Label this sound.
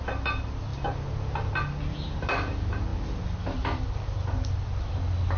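camshaft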